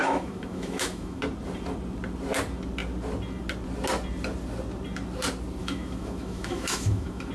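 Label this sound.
clicks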